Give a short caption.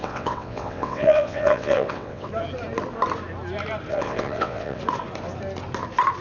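Pickleball paddles striking a hard plastic ball.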